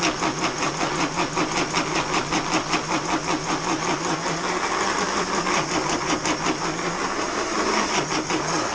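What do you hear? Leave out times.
Countertop blender motor running, grinding dry annatto seeds with corn flour into colorau, with a fast pulsing rattle.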